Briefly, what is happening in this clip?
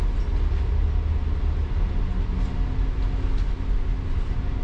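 Double-decker bus running, heard from inside on the upper deck.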